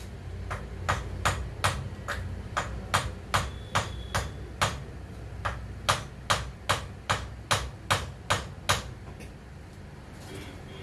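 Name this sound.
hammer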